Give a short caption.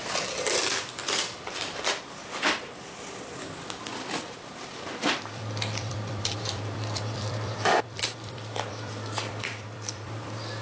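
Masking tape being peeled off a Harley Sportster's painted engine casings, with tearing and crinkling, and sharp clicks and taps as gloved hands handle the parts.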